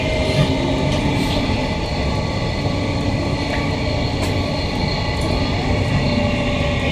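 Interior running noise of a Queensland Rail NGR electric multiple unit, built by Bombardier, travelling at speed: a steady rumble of wheels on rail with a few faint steady tones over it.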